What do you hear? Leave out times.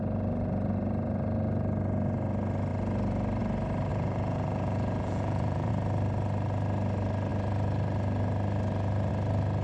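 Suzuki DF2.5 single-cylinder four-stroke portable outboard running steadily at an even speed on a new motor's break-in run, running beautifully.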